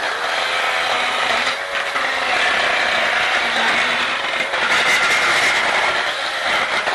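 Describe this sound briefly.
Lynxx 40-volt battery chainsaw with a brushless motor cutting through pallet boards, the chain running at full speed in the wood. Several times the motor stops briefly and spins back up with a rising whine.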